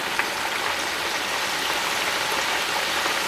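Turkey pieces deep frying in hot oil: a steady sizzle with fine crackles, just after a breast piece has been added to the oil.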